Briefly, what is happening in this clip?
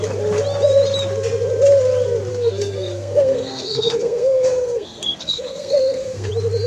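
Domestic Barbary doves cooing in low, repeated rolling coos.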